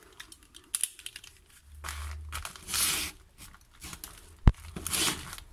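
Utility knife slicing open a padded paper mailer: paper tearing and crinkling in short spells, with a sharp knock a little before the end.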